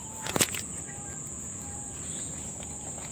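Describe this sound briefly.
Steady high-pitched chirring of insects.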